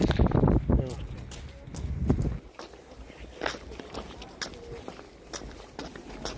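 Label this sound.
footsteps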